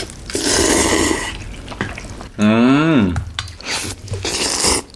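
People slurping cold Korean naengmyeon noodles, a long wet slurp about half a second in and more slurping in the second half, with a short falling hum of the voice near the middle.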